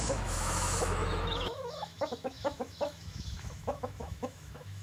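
A steady rushing noise with a low hum cuts off suddenly about one and a half seconds in, and then a flock of hens clucks, many short clucks one after another.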